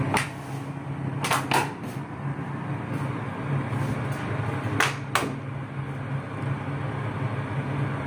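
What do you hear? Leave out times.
A steady low kitchen hum, with a few sharp clicks and clanks from a stainless-steel pot and ladle being handled on a gas stove.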